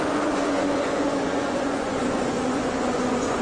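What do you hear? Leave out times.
Metro train running through the underground station: a steady rumble with a motor whine that slowly drops in pitch.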